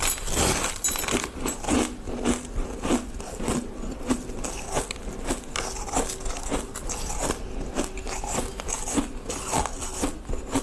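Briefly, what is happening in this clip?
Biting and chewing into a slab of frozen, coloured shaved ice: a dense, continuous run of crisp crunches and crackles.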